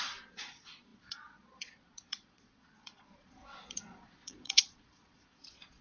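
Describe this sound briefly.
Metal tweezers clicking and scraping against small coil springs and plastic parts, in irregular sharp clicks.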